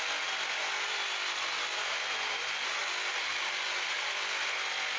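Ryobi cordless reciprocating saw running steadily, its blade sawing through a beef marrow bone.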